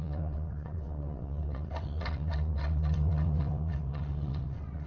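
A steady low mechanical hum, louder through the middle, with a quick run of sharp clicks, about five a second, starting about two seconds in.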